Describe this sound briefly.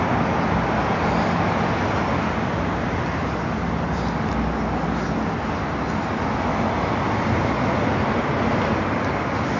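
Steady road traffic: cars and a bus running along a busy multi-lane road, an even rumble with engine hum.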